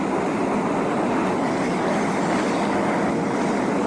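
Steady road and tyre noise of a car at highway speed, heard from inside the cabin, with a faint steady whine underneath.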